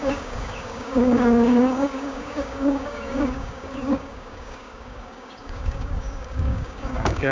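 Honey bees in a robbing frenzy buzzing close past the microphone, each passing bee a wavering drone that rises and falls in pitch; the buzz is loudest about one and a half seconds in.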